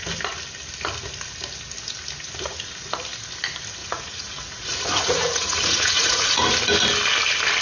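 Sliced onions frying in hot oil with whole spices: scattered faint crackles at first, then a loud, steady sizzle with a few sharp clicks from about four and a half seconds in. The sizzle stops suddenly shortly before the end.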